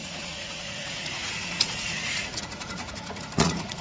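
Banana chips slicing machine running steadily, its motor humming and the rotating cutter hissing as it slices produce fed down the feed tubes. A sharp click about two seconds in and a louder knock near the end.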